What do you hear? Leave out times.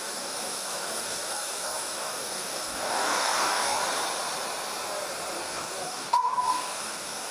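Steam locomotive hissing steam.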